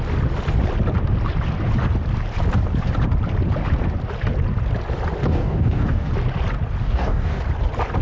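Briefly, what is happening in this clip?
Wind buffeting the microphone in a steady low rumble, with water lapping and splashing against the bow of a kayak in many small crackling slaps.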